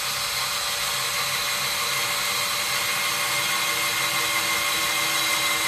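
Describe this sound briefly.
Makita cordless drill with a cobalt bit boring through the steel body of an old table saw blade.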